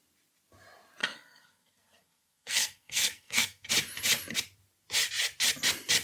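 Paintbrush scrubbed across watercolour paper in quick dry-brush strokes to add texture: a run of short scratchy rubs, about three a second, starting around two and a half seconds in.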